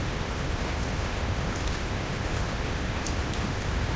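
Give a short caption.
Steady rain: an even hiss with scattered sharp raindrop ticks.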